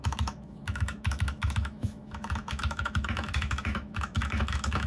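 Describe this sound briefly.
Fast typing on a Royal Kludge RK61 60% mechanical keyboard with unlubed linear red switches: a dense, uneven run of keystrokes with a few short pauses.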